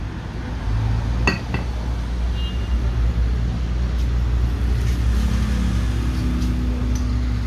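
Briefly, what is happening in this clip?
Sharp metallic taps and clinks of tools on metal parts.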